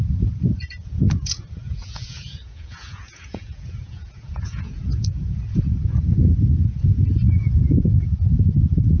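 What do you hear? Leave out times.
Wind buffeting the microphone in gusts.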